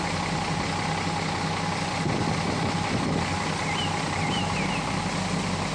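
Heavy diesel engine of a Hyundai wheel loader running steadily under work. A few faint, short, high chirps come about halfway through.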